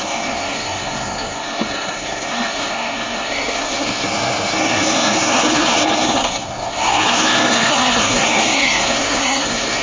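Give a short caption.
Electric motor and drivetrain of a 1/10 HBX Bonzer 4WD RC monster truck (7.2 V) whining, its pitch rising and falling as it speeds up and slows down.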